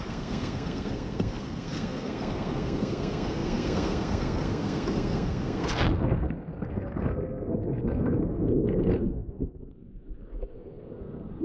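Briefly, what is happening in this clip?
Rushing whitewater and paddle splashes heard from a kayaker's head-mounted camera while running a rapid.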